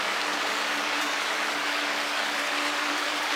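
Steady, even hiss of rain falling on a tarp shelter.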